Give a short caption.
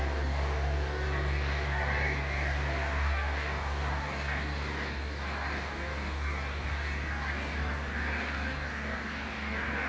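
Outdoor ambience dominated by a steady low rumble, with a fainter, uneven hiss above it that swells and fades.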